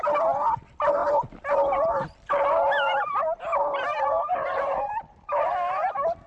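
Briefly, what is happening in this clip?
A pack of rabbit hounds baying in a string of drawn-out, wavering howls and yelps, several voices overlapping, as the dogs run a rabbit's track.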